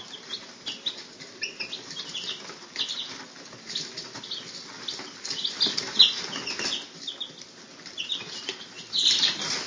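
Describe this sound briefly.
A brood of baby chicks peeping continuously, many short, high chirps overlapping one another.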